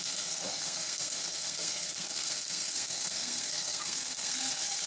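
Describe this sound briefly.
Diced eggplant, zucchini and tomato sizzling steadily in a large frying pan, with a wooden spatula stirring them and tapping the pan lightly a few times.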